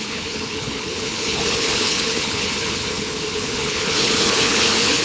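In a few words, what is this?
steam locomotive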